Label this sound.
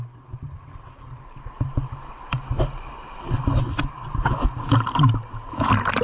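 water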